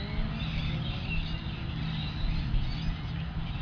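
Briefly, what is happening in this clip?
Outdoor ambience from a nest camera: a steady low rumble throughout.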